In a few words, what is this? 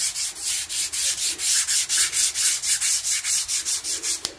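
sponge dauber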